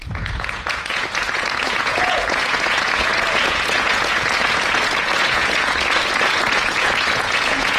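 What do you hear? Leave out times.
Audience applauding.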